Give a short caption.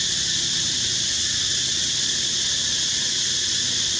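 Loud, steady high-pitched drone of an insect chorus, unchanging throughout.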